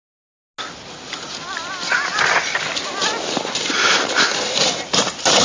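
Plastic sled sliding down packed snow, a scraping hiss that grows louder as it approaches, with distant children's voices calling out. Near the end comes a loud, sharp scrape and thud as the sled hits the snow jump and launches.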